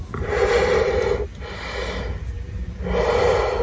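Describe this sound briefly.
A person breathing heavily through the nose with the mouth held shut, holding back a burp after chugging soda.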